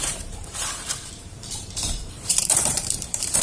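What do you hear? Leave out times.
A metal spoon scraping and clinking inside a plastic blender bowl as it stirs gritty crushed Oreo crumbs with melted butter, in irregular strokes.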